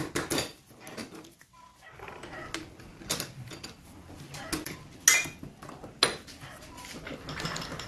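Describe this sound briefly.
Sharp metallic clinks and clanks as turned steel parts are handled and set into a lathe's four-jaw chuck.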